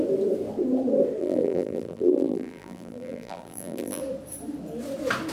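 Domestic pigeons cooing, a low warbling coo that keeps going, with a few sharp wing flaps near the end as a pigeon takes off.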